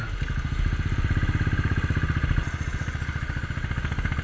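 Royal Enfield Classic 500's single-cylinder engine running while riding, a steady, even thump of exhaust pulses.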